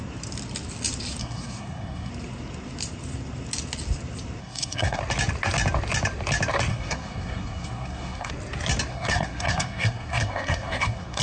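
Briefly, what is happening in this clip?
Kitchen knife chopping garlic on a wooden cutting board: a quiet start.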